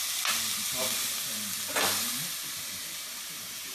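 Onions, peppers and chorizo sizzling over high heat in a heavy cast-iron casserole, a steady hiss that grows a little quieter near the end. Two sharp knocks land about a second and a half apart.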